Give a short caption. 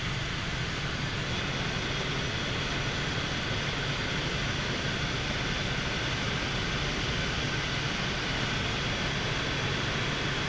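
Helicopter in flight, heard from inside the cabin: the engine and main rotor run at a steady drone, with a constant low hum and a higher whine above it.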